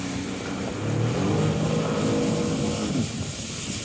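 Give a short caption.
Jet ski engine revving up and easing off several times as the craft carves tight turns nearby, with water spray hissing and wind buffeting the microphone.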